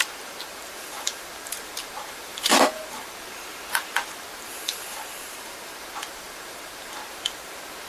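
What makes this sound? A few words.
keyboard clicks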